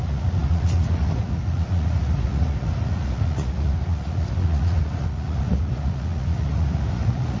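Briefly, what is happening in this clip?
JR West 183 series electric express train heard from inside the passenger cabin while under way: a steady low running rumble with a few sharp clicks.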